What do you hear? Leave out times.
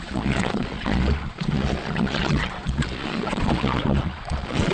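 Packraft being paddled with a double-bladed carbon-shaft kayak paddle: the blades dip and pull through calm lake water stroke after stroke, splashing and dripping, with wind rumbling on the microphone.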